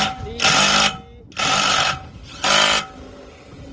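Cordless drill-driver run in four short bursts about a second apart, its motor whining as the bit drives a screw into a panel.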